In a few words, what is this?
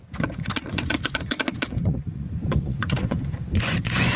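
ratchet wrench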